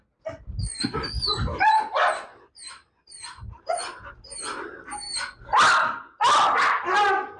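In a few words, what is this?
dog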